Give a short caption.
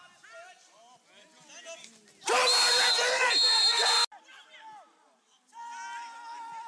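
Men's voices shouting on and around a football pitch during play.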